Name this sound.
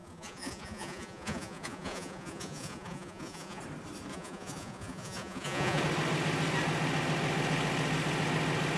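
truck engine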